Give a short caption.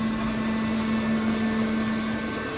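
Hydraulic scrap-metal baler's power unit, an electric motor driving the hydraulic pump, running with a steady hum.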